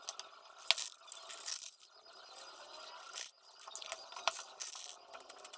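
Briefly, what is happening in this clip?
Aerosol spray paint can sprayed in several short hissing bursts.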